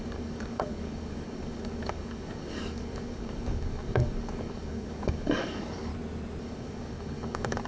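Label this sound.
hand tools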